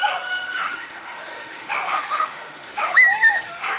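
Dog yipping and whining in short, high-pitched bursts, several in quick succession, loudest about three seconds in: the excited cries of a dog at a lure coursing run.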